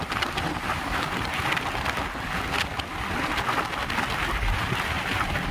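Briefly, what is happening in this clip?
Heavy wind noise on the microphone from a vehicle moving at speed along a highway, with road and traffic noise underneath.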